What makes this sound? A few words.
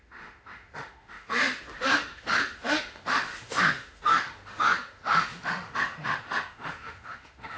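duck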